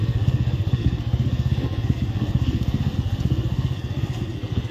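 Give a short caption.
Bajaj Avenger 220 Street's single-cylinder engine running as the bike rides over a rough dirt and gravel track.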